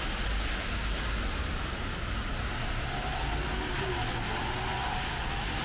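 City road traffic on rain-wet streets: a steady rush of tyres and engines with a low rumble underneath. A faint hum joins about halfway through.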